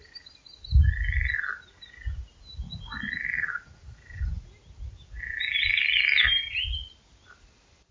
Sound effects > Animals
Änggårdsbergen 5 frogs 2 (cleaned)
Frogs, early morning, early summer. Frogs calling and spawning. Änggårdsbergen, Göteborg. Cleaned from hiss in Audacity (and the original recording is under same name - "cleaned")
ambience, birds, field-recording, frogs, nature